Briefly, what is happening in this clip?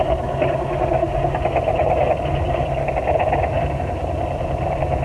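Porter-Cable scroll saw running, its reciprocating blade cutting through a thin wooden board as the piece is fed and turned by hand.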